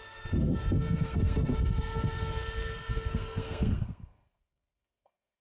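Homemade electric fan, a PC cooler fan driven by a 12 V printer motor, running with a steady whine and a rough, uneven low rumble. About three and a half seconds in, the power is cut, and the whine drops in pitch and dies away.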